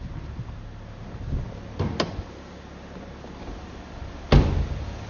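A car door of a 2008 Chevrolet Malibu being worked: a few sharp latch clicks about two seconds in, then the door shutting with a loud slam about four and a half seconds in, over a steady low hum.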